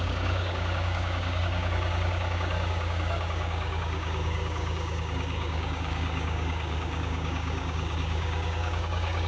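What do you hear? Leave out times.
Tractor diesel engine running steadily at low revs, a constant low hum with a light knock.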